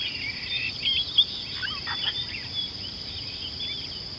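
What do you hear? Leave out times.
Wild birds chirping and calling in many short, quick notes, over a steady high-pitched insect drone.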